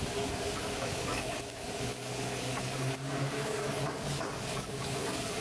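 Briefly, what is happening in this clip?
Steak sizzling on a hot flat-top griddle while metal scrapers chop and scrape it against the steel plate, with frequent sharp clicks and scrapes over the steady sizzle.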